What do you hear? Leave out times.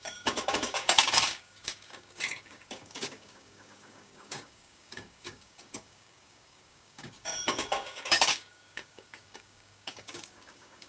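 Bell Fruit Ten Up fruit machine being played.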